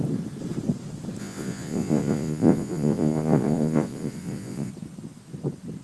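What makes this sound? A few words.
golf club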